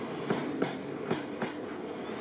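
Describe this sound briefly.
Freight train of white covered hopper wagons rolling past. The wheels make a steady rumble and hiss on the rails, with irregular sharp clicks and clacks as the wheelsets cross rail joints.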